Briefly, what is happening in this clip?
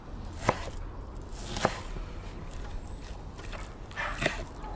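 Kitchen knife cutting raw wild boar meat into chunks on a wooden cutting board.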